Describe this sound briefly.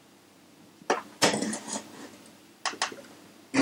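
Amiga 1000's internal 3.5-inch floppy drive reading the Workbench 1.3 disk.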